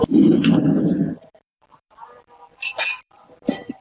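Light clinks of a metal alligator clip and electrode against a glass beaker: a ringing clink fading at the start, a short rustle, then about four sharp clicks in the second half.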